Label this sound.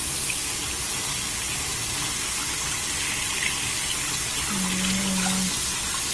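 water tap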